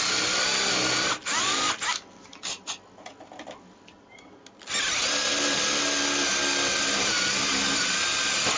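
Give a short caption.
Power drill boring a hole through a white-faced board with a makeshift cutter in place of a drill bit. The motor runs in a couple of short blips.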